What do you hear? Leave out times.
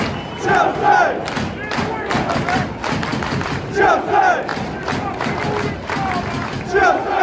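Football stadium crowd cheering and singing.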